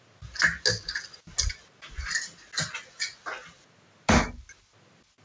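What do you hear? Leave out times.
Steel-tip darts being pulled from a bristle dartboard and handled: a string of light clicks and taps.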